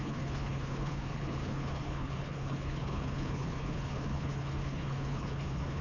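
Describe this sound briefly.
Helicopter engine and rotor noise heard inside the cabin: a loud, steady low drone with a rushing noise over it, unchanging throughout.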